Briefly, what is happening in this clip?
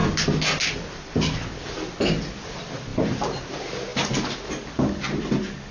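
Footsteps crunching and scraping over rubble and debris on a floor.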